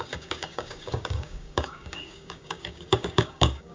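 Metal spoon stirring a yeast mixture in a plastic bowl: quick, irregular clicking of the spoon against the bowl, with a few louder knocks about three seconds in.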